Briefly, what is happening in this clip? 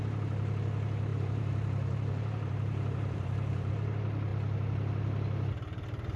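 John Deere 5310 tractor's three-cylinder diesel engine running steadily while pulling a reversible mouldboard plough.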